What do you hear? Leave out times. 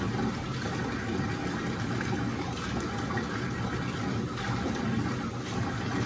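Shower water running steadily and splashing in a bathtub while a wet dog is rinsed.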